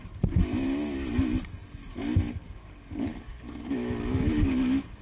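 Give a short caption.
Off-road motorcycle engine revving up and down constantly as it is ridden hard along a rough trail.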